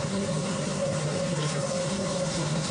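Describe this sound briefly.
Shrimp sizzling in butter and chilli sauce in a pot as a spatula stirs them, with a few sharp clicks of the spatula against the pot. A steady hum runs underneath.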